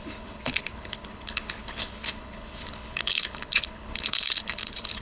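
Plastic candy packaging crinkling in a run of crisp bursts, loudest about four seconds in, after a single sharp click near the start.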